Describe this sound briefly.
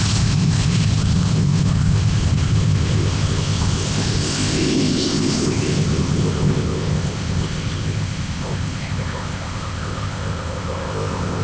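A steady low mechanical hum, like an engine running.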